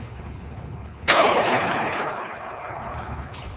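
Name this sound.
gunshot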